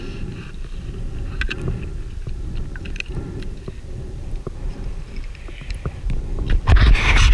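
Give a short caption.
Underwater sound through a camera's waterproof housing: low steady water rumble with scattered faint clicks.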